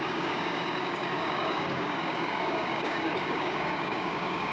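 An off-road 4x4's engine running steadily as it crawls through a ditch, with spectators' voices mixed in.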